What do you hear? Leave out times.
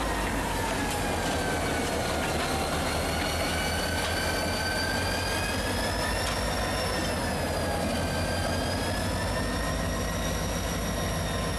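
Freight train cars rolling past with a steady heavy rumble and wheels clacking over the rail joints.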